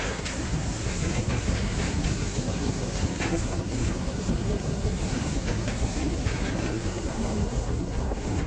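Heavy wind noise on the microphone of a moving 125cc motorcycle: a steady low rumble with a few short rattles or knocks.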